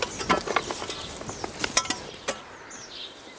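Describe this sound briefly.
Repeated sharp slaps of a shovel blade beating down cut turfs on top of a stone-faced hedge to settle them.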